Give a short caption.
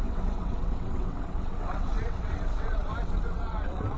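Boat engine running with a steady low hum, with people talking in the background.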